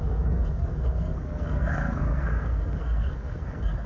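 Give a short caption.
Car engine and road noise heard from inside the cabin while driving.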